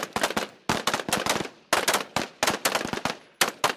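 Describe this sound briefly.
Several rifles firing together along a firing line. Rapid, overlapping shots come in long strings separated by short pauses, with scattered single shots in between.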